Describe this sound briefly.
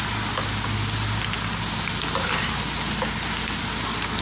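Tindora (ivy gourd) strips frying in hot oil in a steel pan: a steady sizzle with scattered small pops and crackles, as a slotted spoon stirs and lifts the pieces.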